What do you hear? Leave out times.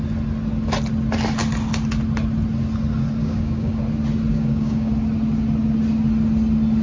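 Steady machine hum holding one pitch.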